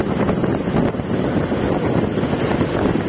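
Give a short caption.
Motorboat engine running under way on the water, with wind buffeting the microphone.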